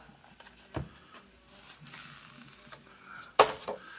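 Handling of box-set packaging: a disc case slid out of its rigid card slipcase with a faint rustle, a soft knock about a second in, and a sharp clack, the loudest sound, near the end.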